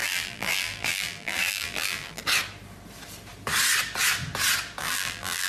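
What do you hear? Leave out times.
Plastic bench scraper scraping across a floured bamboo cutting board, sliding flour under a ball of bread dough to keep it from sticking.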